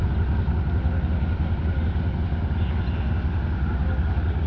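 Passenger ship's engines running with a steady low rumble as the ship pulls away from the quay.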